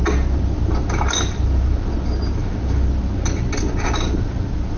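Steel nuts and washers clinking against a steel bracket plate as they are fitted by hand onto U-bolt studs: a few light metallic clinks, the sharpest about a second in and a small cluster near the end, over a steady low hum.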